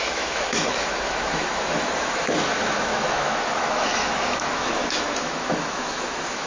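Handling noise: a few sharp clicks and knocks over a steady hiss, the loudest about two seconds in.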